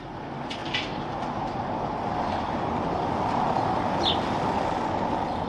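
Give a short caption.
A vehicle passing by.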